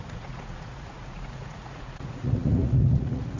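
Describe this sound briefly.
Steady rain falling.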